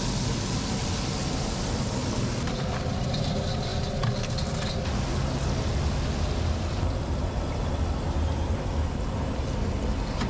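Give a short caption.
Chicken deep-frying in a wide wok of hot oil, a steady sizzle, over a constant rumble of street traffic, with a few short metal clinks from a perforated skimmer against steel trays.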